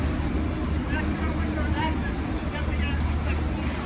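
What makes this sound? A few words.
fire truck engine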